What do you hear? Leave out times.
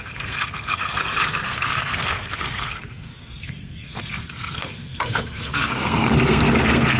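Plastic wheels of a toy dirt bike rolling and scraping over rough brick and stone as it is pushed by hand, in spurts of gritty noise with short pauses between them.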